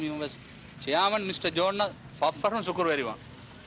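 A man speaking in two short phrases, then a pause near the end.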